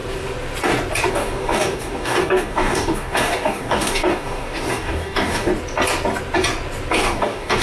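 Ratchet wrench clicking faintly in short, quick runs of ticks as it is swung back and forth, loosening a stiff bolt on a motorcycle engine mount.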